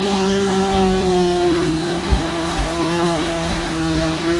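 Two-stroke chainsaw running at high revs as it saws into the base of a standing tree in a felling cut. The engine pitch sags slightly about one and a half seconds in and again near the end as the chain bites into the wood.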